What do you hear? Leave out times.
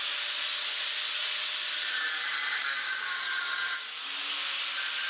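Angle grinder with a cut-off disc cutting into a steel water pipe clamped in a vise, a loud, steady high hiss of the disc on metal.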